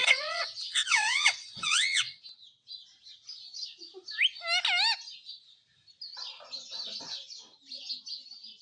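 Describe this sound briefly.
Indian ringneck parakeet calling in bursts of quick, wavering chirps and squawks that rise and fall in pitch.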